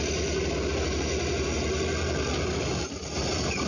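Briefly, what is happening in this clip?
Diesel dump truck engines running steadily as loaded trucks drive slowly along a dirt haul road.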